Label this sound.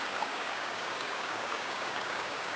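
stream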